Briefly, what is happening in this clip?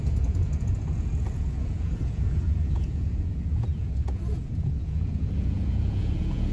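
Car cabin noise while driving: a steady low engine and road rumble.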